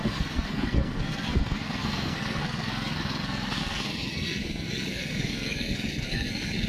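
Wind buffeting the microphone: a loud, steady rushing noise.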